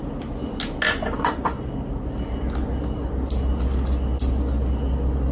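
A few light clicks and taps as hands and a small Phillips screwdriver work inside an open laptop, taking out the SSD's retaining screw. The clicks come in a quick cluster a second or two in, then twice more singly, over a steady low hum.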